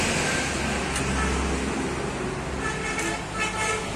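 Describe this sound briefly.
Passing road traffic.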